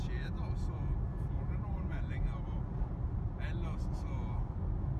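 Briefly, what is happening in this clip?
Road noise inside a moving vehicle's cabin at highway speed: a steady low rumble of engine and tyres, with indistinct voices over it.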